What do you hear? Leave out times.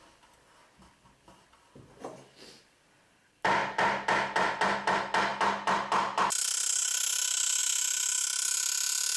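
Hands rubbing and smoothing paper tape and veneer on a veneered wooden top: faint scraping strokes.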